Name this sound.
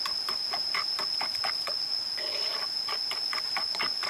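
spoon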